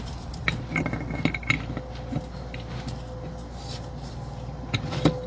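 Steel automatic-transmission parts clinking as a planetary gear carrier is worked back into its drum by hand: scattered light metallic clinks and taps, a cluster about half a second in and the loudest one near the end.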